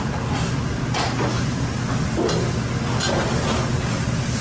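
Metal spatula clanking against a steel wok several times as noodles are stir-fried, over the steady low noise of a commercial gas wok range and kitchen hood.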